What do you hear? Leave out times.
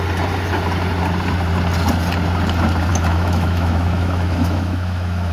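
Heavy diesel earthmoving machinery running steadily with a low, even drone.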